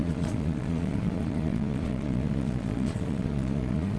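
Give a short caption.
Cabin noise of an Airbus A350 taxiing: a steady low rumble from the Rolls-Royce Trent XWB engines at taxi power and the aircraft rolling, with a few light clicks or knocks scattered through it.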